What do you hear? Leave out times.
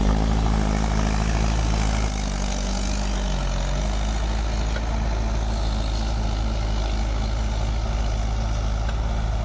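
Diesel farm tractor engine running steadily while pulling a plough.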